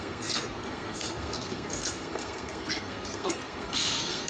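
Close-up eating sounds: instant noodles being slurped and chewed, with scattered light clicks of forks. There is a longer slurp about four seconds in.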